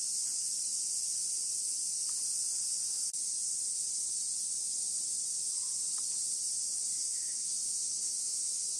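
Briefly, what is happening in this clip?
Summer cicada chorus: a continuous, high-pitched, hissing drone that holds steady throughout.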